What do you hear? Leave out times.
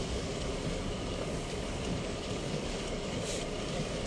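Steady road and tyre noise of a Chery Tiggo 7 Pro SUV driving a wet, muddy forest track, heard inside the cabin.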